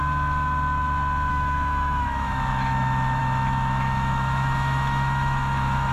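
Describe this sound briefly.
Radio-controlled model airplane's motor and propeller running steadily in flight, with a steady whine over a low hum.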